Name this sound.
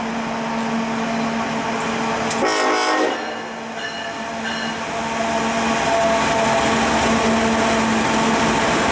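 freight train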